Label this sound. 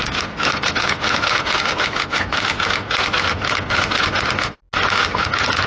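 towel wiping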